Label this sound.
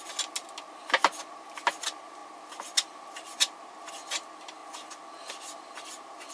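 knife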